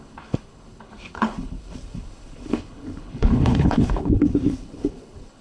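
Objects being shifted and set down on a desk: a few scattered taps, then a busy run of knocks and thuds about three and a half seconds in that stops about a second later.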